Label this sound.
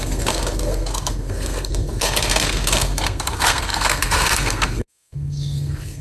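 tissue paper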